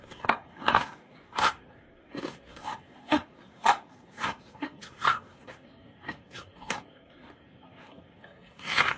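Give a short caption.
Freezer frost being bitten and chewed close to the microphone: an irregular run of crisp crunches with a couple of short pauses, over a faint steady hum.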